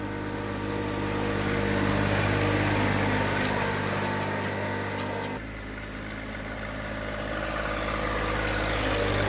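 John Deere 1025R compact tractor's three-cylinder diesel engine running steadily under load while pushing wet snow with a front blade. It grows louder as the tractor comes closer, changes abruptly about five and a half seconds in, then builds again.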